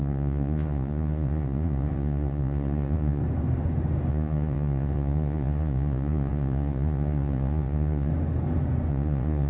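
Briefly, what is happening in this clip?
Steady low engine drone and road noise inside a vehicle cab cruising at motorway speed.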